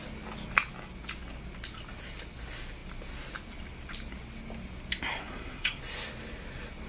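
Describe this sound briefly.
Close-miked chewing of rice and noodles eaten by hand, with wet mouth clicks and lip smacks scattered through, over a steady low hum.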